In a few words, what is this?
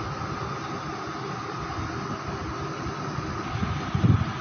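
background hum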